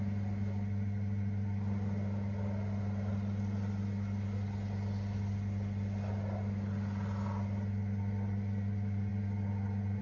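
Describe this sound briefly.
Cobbler's finishing machine running with a steady electric motor hum, as a studded Dainite rubber sole is pressed against its spinning wheels.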